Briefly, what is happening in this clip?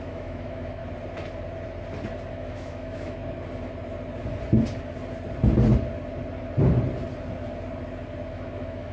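Leather and suede winter boots being handled and set down on a table: a few short dull thumps.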